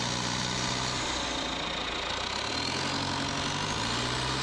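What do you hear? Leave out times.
Cummins 4BT 3.9 L turbo-diesel four-cylinder running under load while driving, picked up close to the engine. Its note climbs and drops back several times as it pulls through the gears, with a faint high whistle rising and falling above it.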